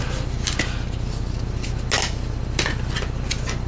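Thick cardboard game coasters and their punchboard frame being handled, giving a few light clicks and taps, over a steady low electrical hum.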